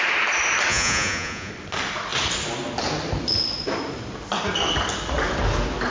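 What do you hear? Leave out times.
Table tennis balls clicking sharply as they are hit and bounce, with voices in a large hall.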